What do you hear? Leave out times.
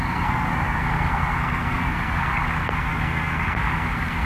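The 5.2-litre V8 of a 1993 Jeep Grand Cherokee running steadily as it drives through sand.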